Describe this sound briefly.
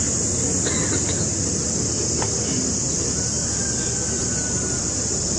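A steady high-pitched hiss or drone, like an insect chorus, unchanging throughout, with a few faint ticks.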